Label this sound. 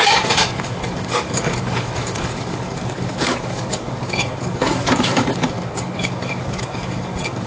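kitchen utensils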